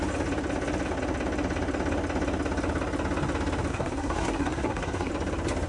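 Tractor diesel engine running steadily with a fast, even low beat and diesel clatter, heard from the driver's seat.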